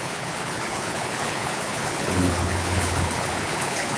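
Steady downpour of rain, an even hiss. A faint low hum comes in briefly about halfway through.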